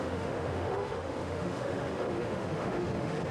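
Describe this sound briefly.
Hitachi 870 XXL long-reach demolition excavator running steadily with a constant low engine hum, while its grapple tears at the concrete and rubble crunches and clatters down in irregular knocks.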